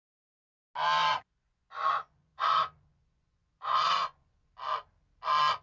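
Goose honking: six short, harsh honks in two groups of three, with silent gaps between them.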